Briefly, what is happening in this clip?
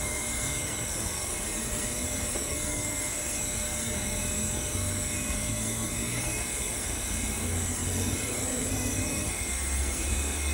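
Steady electrical hum and hiss with a low rumble underneath, no distinct event standing out.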